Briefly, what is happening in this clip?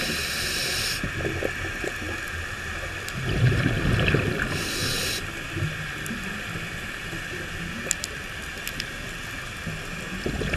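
Scuba regulator breathing underwater: five short hissing inhales through the regulator, with low bubbling rumbles of exhaled air between them.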